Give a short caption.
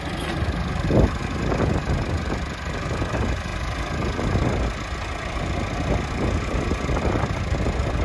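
Massey Ferguson tractor diesel engines idling steadily.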